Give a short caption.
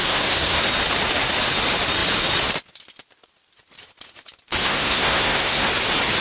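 Skil electric belt sander running steadily as it sands a glued-up wooden panel, a steady rushing noise with a high whine.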